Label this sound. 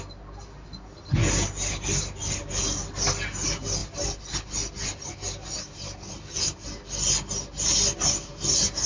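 chalkboard eraser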